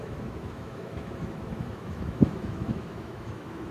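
Wind buffeting the microphone outdoors, a steady low rumble, with a single sharp thump about halfway through.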